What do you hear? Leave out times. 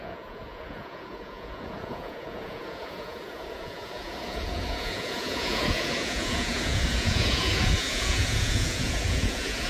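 Two coupled ICE 3 high-speed electric trainsets approaching and passing at speed.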